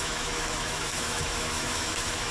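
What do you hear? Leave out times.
Eel fillets sizzling on a grill grate over charcoal, a steady sizzle with a few faint sharp pops, over a steady low hum.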